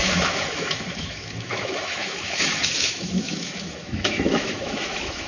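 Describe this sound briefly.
Elephants drinking at a water hole.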